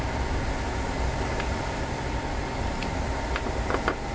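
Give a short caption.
Steady mechanical hum with a low rumble throughout.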